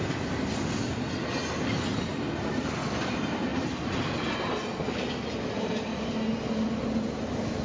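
Double-stack intermodal freight train rolling past: steel wheels clattering over the rails with some wheel squeal. The high clatter thins out as the last cars clear the crossing, about two-thirds of the way through.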